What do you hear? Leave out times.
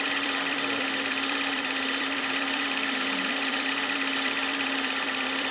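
Film projector running, a steady mechanical whir and clatter with a constant hum.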